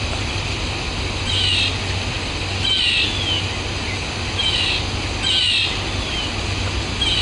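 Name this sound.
blue jay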